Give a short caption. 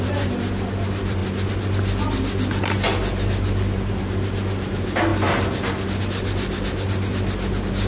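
Coloured pencil scratching rapidly back and forth on paper as an area is shaded in, over a steady low hum.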